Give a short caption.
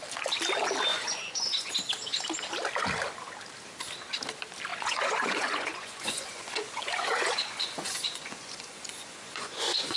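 Kayak paddling through reeds.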